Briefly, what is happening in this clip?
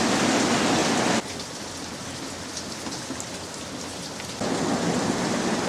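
Heavy rainy-season rain pouring steadily onto leaves and trees.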